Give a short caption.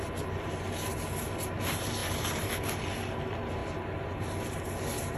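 Fingers rubbing and crumbling blue reformed chalk powder and chunks: a continuous soft scratching, with many small crunchy ticks.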